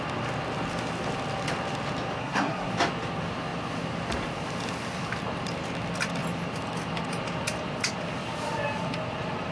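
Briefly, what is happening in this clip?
Steady running noise of an N700 series Shinkansen at speed, heard inside a motor car with its traction motors underneath. A low hum runs under it.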